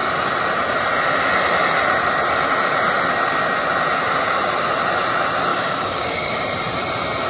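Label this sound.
hair dryer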